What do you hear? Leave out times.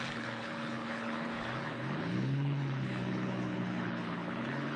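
Bell 47 helicopter's piston engine and rotor running steadily as it lifts off and flies away.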